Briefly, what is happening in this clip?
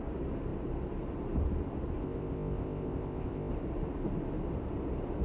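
Inside an R62A subway car running along the track: a steady rumble of wheels and car body.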